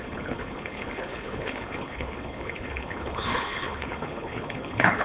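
Kimchi stew simmering in a pot on a gas stove, a steady fine bubbling, with a slurp of broth from a spoon about three seconds in and a short, louder noise near the end.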